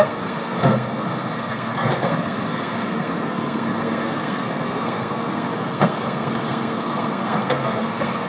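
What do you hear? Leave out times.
Tracked hydraulic excavator's diesel engine running steadily while it moves rip-rap boulders.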